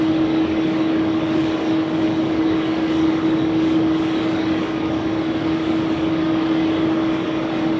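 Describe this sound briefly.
Airbus A350-941's Rolls-Royce Trent XWB jet engines running as the airliner rolls along the runway after landing. A steady jet rumble and rush with a constant low hum.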